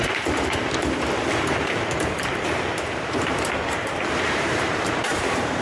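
Table football game in play: irregular sharp clacks and knocks of the ball being struck by the plastic figures and rebounding off the table, with the metal rods sliding and knocking, over a steady background hum.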